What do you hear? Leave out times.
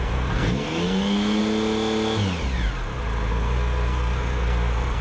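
Triumph Sprint ST 1050's three-cylinder engine, fitted with an aftermarket TOR exhaust, idling steadily.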